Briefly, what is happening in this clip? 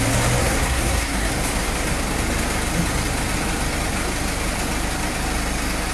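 A van engine idling steadily close by, a constant low rumble with no change in speed.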